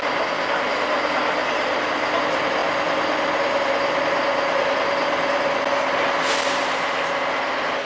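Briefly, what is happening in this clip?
Inside a moving single-decker bus.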